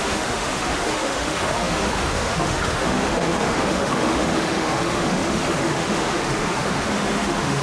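Shallow river running over rocks: a steady rushing of water.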